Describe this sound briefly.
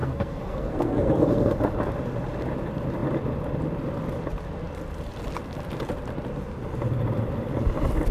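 Drop-through longboard's urethane wheels rolling over an asphalt path, a steady rumble with wind on the microphone.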